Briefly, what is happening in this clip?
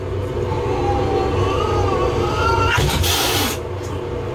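Feral domestic cat yowling in a long call whose pitch wavers slowly.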